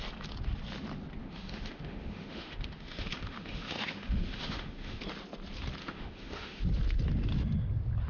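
Footsteps through shell-strewn salt-marsh grass and mud, with wind buffeting the microphone from about six and a half seconds in. A faint, distant shout comes near the end.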